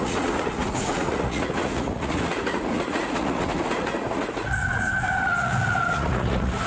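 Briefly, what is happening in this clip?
Trains passing at speed, with a dense rumble and clatter of wheels on rails. Diesel locomotive horns sound several times, most blasts dropping in pitch as they pass.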